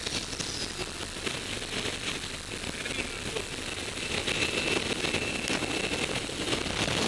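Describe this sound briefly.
Steady drone of a jump plane's engine and propeller inside the cabin.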